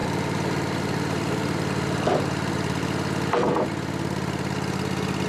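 Wood-Mizer band sawmill's engine running steadily, with two brief knocks, about two and three and a half seconds in.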